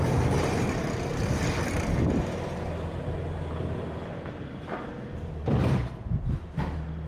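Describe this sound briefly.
Plastic fish totes knocking and clattering as they are handled and stacked.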